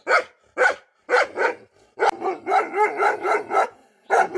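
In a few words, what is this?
dog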